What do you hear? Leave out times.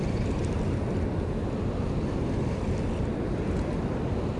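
Steady wind buffeting the microphone over the rush of turbulent river water below a dam's open spillway gates, with a few light clicks now and then.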